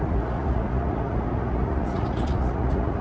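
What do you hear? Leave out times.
Steady cabin noise of an Airbus A350-900 in cruise.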